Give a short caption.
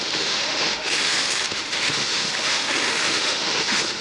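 Wrapping paper being torn off gift boxes by several pairs of hands: continuous ripping and crumpling of paper with frequent louder tears.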